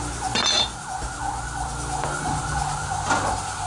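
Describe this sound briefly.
Kitchen knife cutting garlic on a plastic cutting board: a few separate knocks.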